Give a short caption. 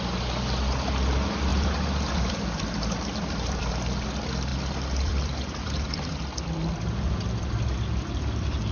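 Garden-railway model trains running on outdoor track.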